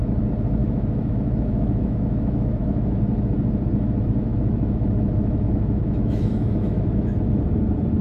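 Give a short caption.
Mercedes-Benz O530 Citaro Facelift city bus under way, heard from inside the passenger cabin.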